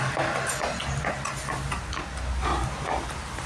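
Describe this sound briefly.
A spoon scraping and knocking against a plastic bowl as thick tofu-meatball dough is stirred, in quick irregular strokes.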